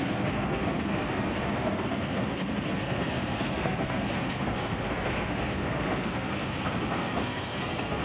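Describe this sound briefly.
Freight train rolling past with flatcars of armoured vehicles: the steady, continuous noise of loaded cars running on the rails.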